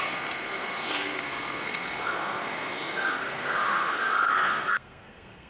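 Outdoor bird calls, with a few harsh calls in the second half, over a steady high insect drone. The sound cuts off suddenly about four and a half seconds in.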